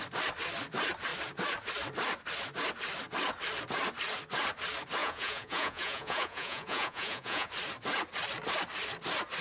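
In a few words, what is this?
hand saw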